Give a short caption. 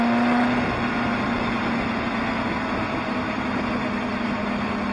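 Motorcycle engine running while riding, heard from on the bike.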